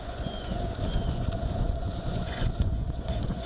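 Wind buffeting the microphone of a camera riding on a small live steam boat under way, a rough low rumble with a steady hum beneath it. Two faint short chirps sound in the first half.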